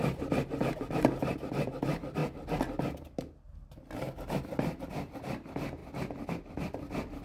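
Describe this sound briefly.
Small kitchen knife peeling an eggplant by hand, its blade scraping the skin off in rapid, rough strokes.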